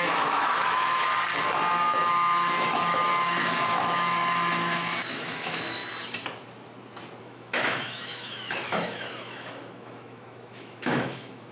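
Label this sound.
kitchen mixer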